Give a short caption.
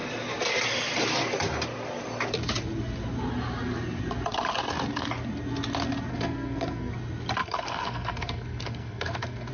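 Ice cubes clattering into clear plastic cups in a run of sharp clinks, over a steady low hum of café equipment.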